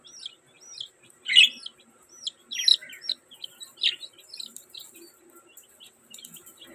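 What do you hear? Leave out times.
Budgerigars and small chicks in a cage chirping and peeping in short, scattered calls.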